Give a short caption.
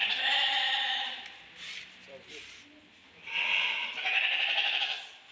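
Sheep bleating: two long, loud bleats.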